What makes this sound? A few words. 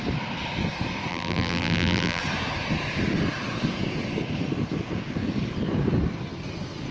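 jet engine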